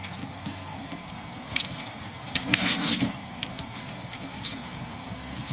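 Ferrets' claws scrabbling and scratching on a cardboard box: a run of small scratches and taps, with a louder burst of scratching about two and a half seconds in.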